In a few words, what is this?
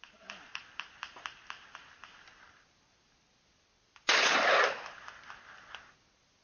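rifle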